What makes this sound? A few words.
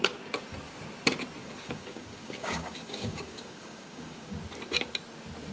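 computer fan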